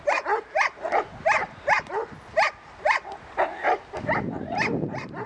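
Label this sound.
dog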